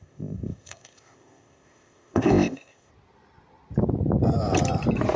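Handling noise from the partly dismantled snow blower: a few faint clicks, a single sharp clunk about two seconds in, then a busier stretch of knocking and rubbing near the end.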